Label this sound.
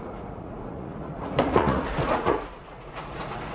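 table knocks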